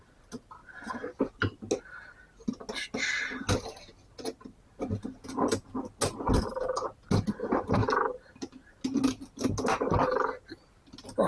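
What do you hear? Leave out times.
Metal and plastic parts of a Smith-Corona electric typewriter's mechanism clicking, snapping and scraping as they are pried apart with a screwdriver, with irregular sharp clicks throughout and spells of scraping and creaking.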